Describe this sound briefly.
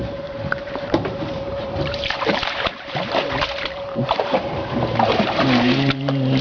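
Water splashing and sloshing in quick irregular strokes.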